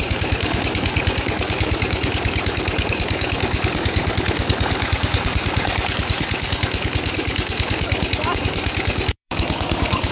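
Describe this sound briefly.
Single-cylinder diesel 'Peter' engine driving a tubewell pump, chugging in a rapid, even beat, with water gushing from the outlet pipe into a pool.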